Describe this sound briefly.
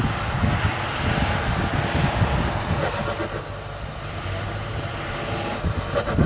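Ford F-350 plow truck's engine running and revving up and down while the truck is stuck in a bank of plowed snow.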